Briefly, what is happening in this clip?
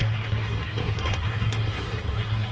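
A mother cat purring low and steadily while a kitten nurses, with faint small clicks from the suckling.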